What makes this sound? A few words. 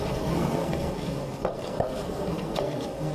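honeybee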